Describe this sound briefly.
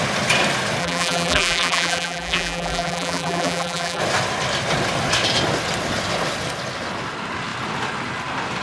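Tractor and Welger baler running steadily in the field, with a few sharp clicks and knocks from the machinery.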